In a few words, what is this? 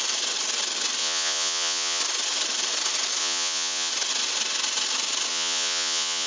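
stick blender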